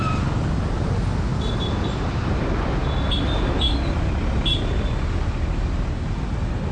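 Street traffic noise: a steady, loud rumble of vehicles, with a few short high-pitched squeaks or chirps between about one and a half and four and a half seconds in.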